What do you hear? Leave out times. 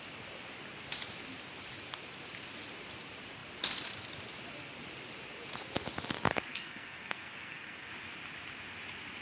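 Bamboo being cut.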